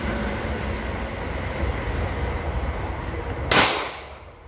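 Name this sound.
pistol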